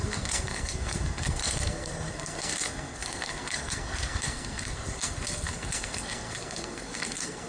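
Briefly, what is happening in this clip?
Rubik's 3×3×3 cube being scrambled by hand: its plastic layers turn with irregular clicks and clacks.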